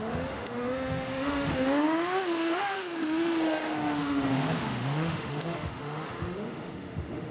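Stunt sport motorcycle's engine revving hard as the rider holds the bike on one wheel. The pitch climbs and wavers to a peak two to three seconds in, then falls away to a lower, unsteady rev.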